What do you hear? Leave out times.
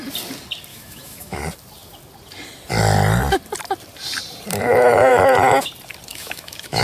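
A pot-bellied pig grunting at close range: four grunts.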